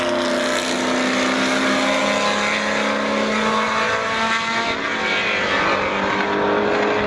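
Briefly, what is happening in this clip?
Lola T70 Mk3B race cars' 5-litre Chevrolet V8 engines running hard on track, the pitch climbing and dropping through gear changes.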